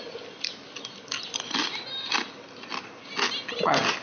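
Crunchy snack cluster being bitten and chewed: a string of separate sharp crunches.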